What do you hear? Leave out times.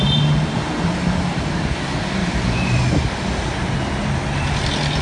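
Steady city traffic rumble with a low engine drone that wavers in pitch, and a few faint, short high chirps.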